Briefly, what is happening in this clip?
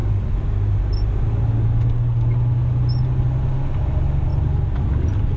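A Western Star truck's diesel engine running at low speed, heard from inside the cab as a steady low drone.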